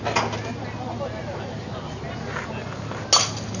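Softball bat striking a pitched fastpitch softball: a single sharp crack about three seconds in, over faint crowd chatter.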